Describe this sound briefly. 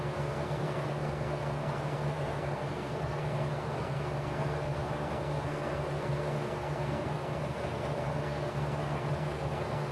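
Single-speed Packard 99319 1/5 hp electric motor running at 1050 rpm, spinning a LAU 20-inch four-blade 27° pitch propeller. It makes a steady low hum with a faint higher tone over the rush of air from the blades, unchanging throughout.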